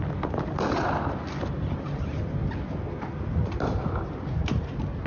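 Cricket bat striking the ball in net practice: two sharp hits about three seconds apart, the first the louder, with a few fainter knocks near the end and a low steady hum underneath.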